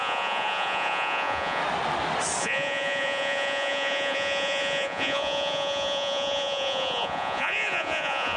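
A man's long drawn-out shout that falls slowly in pitch, followed by two long held notes. It comes on a Chivas left-footed shot that just misses.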